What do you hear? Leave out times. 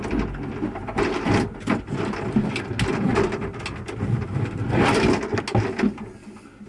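Shower door panels being worked loose by hand: an irregular run of clicks, knocks and rattles from the panel frames in their tracks.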